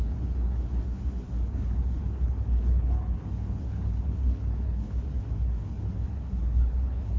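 Low, steady rumble of outdoor city background noise, with no single clear source standing out.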